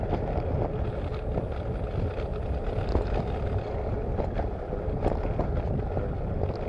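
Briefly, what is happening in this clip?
Wind rushing over the microphone of a camera on a moving bicycle, with tyre and road noise and scattered small clicks and rattles.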